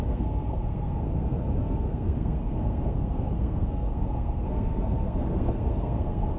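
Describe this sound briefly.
Airflow buffeting the microphone of a camera mounted on a hang glider in flight.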